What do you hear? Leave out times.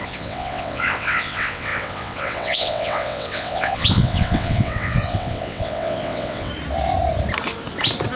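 Short scraping and slicing sounds of vegetables being peeled and cut on a boti, a curved blade held down under the foot.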